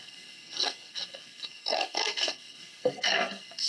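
Scissors cutting a wedge out of a paper plate: several separate snips, with paper scraping between them, the loudest near the end.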